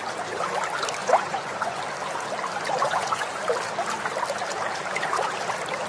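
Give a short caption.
Steady trickling, bubbling water like a small stream, full of small quick splashes.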